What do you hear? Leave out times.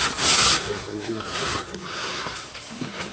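Puff adder's heavy body dragging and scraping over loose sand close to the microphone, an irregular rubbing rustle.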